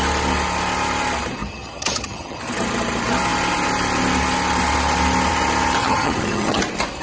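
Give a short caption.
Automatic pocket-setter sewing machine stitching a pocket onto denim.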